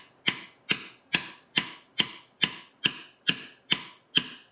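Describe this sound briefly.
Hammer tapping a shaft through a 1939 Ford transmission case.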